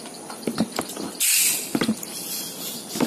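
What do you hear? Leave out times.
Fizz hissing out of a glass Coca-Cola bottle as its cap is loosened.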